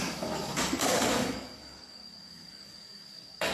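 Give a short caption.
Household items being handled and knocked about.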